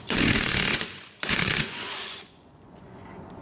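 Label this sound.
impact wrench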